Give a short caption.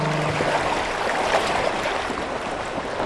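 Ocean water ambience: a rushing, wash-like sound that swells and fades several times, like waves surging.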